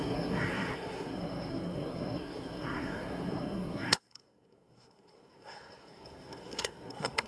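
A single shot from a pre-charged pneumatic air rifle, a sharp crack about four seconds in, after which the sound drops away suddenly before the background returns. A few sharp clicks follow near the end. Two short bird calls come before the shot.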